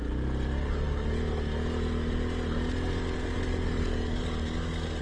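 Yamaha Serow 250's air-cooled single-cylinder four-stroke engine running at a steady speed as the bike rides along.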